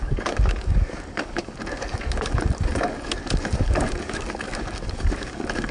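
Mountain bike ridden fast down a dirt forest trail: tyres crunching over dirt and dry leaves, with the bike rattling and clicking over bumps and irregular low thumps.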